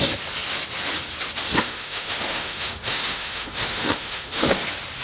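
Dry chopped straw and corn kernels being stirred by hand in a stainless steel basin: a rustling, rattling mix in irregular strokes, roughly two a second.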